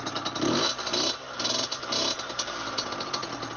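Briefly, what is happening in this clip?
Derbi two-stroke moped engine, fitted with a Hebo high-mounted exhaust, a homemade airbox and a 14 mm carburettor, idling and revved in short throttle blips several times.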